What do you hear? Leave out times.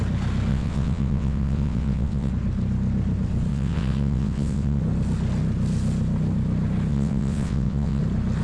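A zodiac boat's outboard motor running steadily at speed.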